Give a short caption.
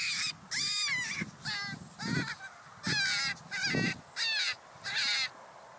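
Wild rabbit screaming in distress while held in a predator's bite.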